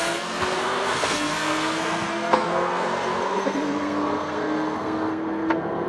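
SN95 Mustang Cobra V8 drag car at full throttle down the strip, its engine note climbing steadily in pitch and growing duller as it pulls away. A sharp click comes about two and a half seconds in, and another near the end.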